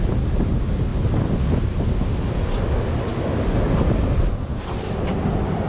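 Wind buffeting the microphone: a loud, unsteady low rumble.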